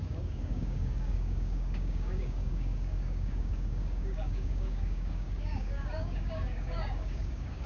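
Boat engine running with a steady low drone, and faint voices near the end.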